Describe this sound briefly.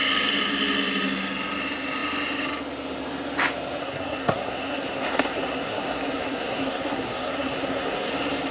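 Wood lathe running at about 1400 rpm with a steady hum while a small hand-held tool scrapes out the inside of a spinning hardwood goblet cup.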